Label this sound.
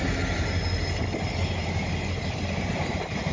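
train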